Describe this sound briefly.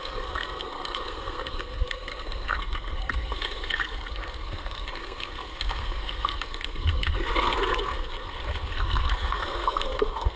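Underwater ambience picked up by a submerged camera: a steady low rumble of moving water with many scattered crackling clicks and a few louder gurgling swells.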